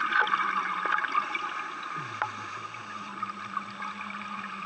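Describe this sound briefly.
Underwater sound during a scuba dive: steady bubbling and gurgling water.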